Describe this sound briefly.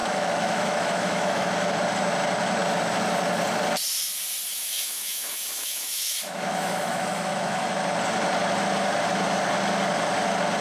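Milling machine running a 4 mm four-flute carbide end mill, cutting a slot in steel: a steady spindle hum with cutting noise.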